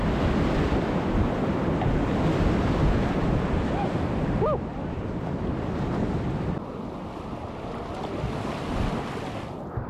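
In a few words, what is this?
river rapids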